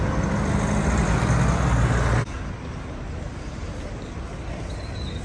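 Road traffic: a motor vehicle's engine runs close by with a steady low hum over street noise. It cuts off suddenly about two and a half seconds in, leaving quieter steady traffic noise.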